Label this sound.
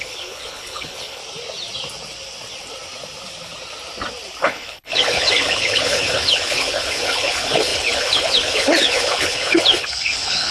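insects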